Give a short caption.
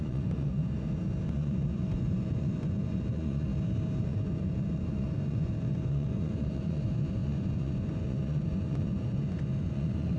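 Embraer 175 airliner's GE CF34 turbofan engines at takeoff power just after liftoff and into the climb, heard from inside the cabin: a loud, steady rumble with steady whining tones above it.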